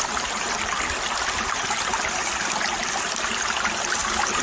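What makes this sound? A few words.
sluice box water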